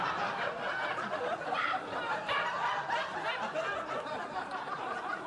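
Audience laughing, steady throughout.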